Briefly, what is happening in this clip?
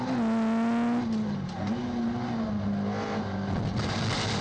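Peugeot 206 rallycross car's engine heard from inside the cockpit at racing speed.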